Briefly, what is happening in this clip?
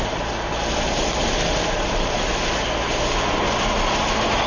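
Road and engine noise of a car driving at highway speed, heard inside the cabin: a steady rumble from tyres and engine that swells a few times.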